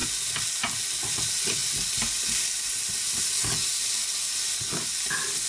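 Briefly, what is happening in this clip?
Steak and onions sizzling steadily in a hot ridged grill pan, with a utensil clicking and scraping against the pan as the onions are stirred.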